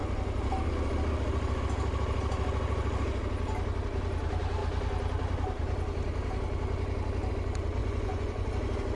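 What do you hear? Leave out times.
Motorcycle engine running steadily while riding along a road, with a couple of louder stretches.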